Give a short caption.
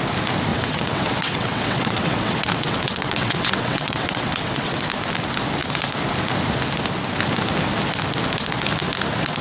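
Wood fire crackling: many small pops and snaps at uneven intervals over a steady low rush of burning logs.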